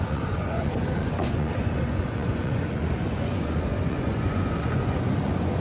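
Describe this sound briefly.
Axial SCX6 Honcho RC crawler's electric motor and drivetrain whining faintly as the truck climbs rock, over a steady low rush of noise.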